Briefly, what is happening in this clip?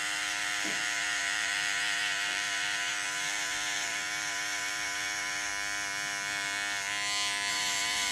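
Electric beard trimmer running with a steady hum as it trims the beard.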